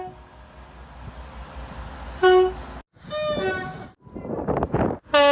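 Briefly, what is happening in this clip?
A rapid string of British train horn blasts cut together from many clips.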